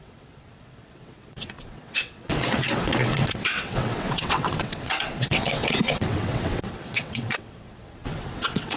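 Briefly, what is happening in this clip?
Close-up handling sounds of cosmetic packaging, including a compact case.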